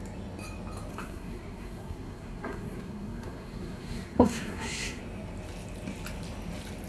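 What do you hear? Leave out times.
Stainless-steel dishes: a hand mixing rice and lentil dal on a steel plate, with small scrapes and clicks.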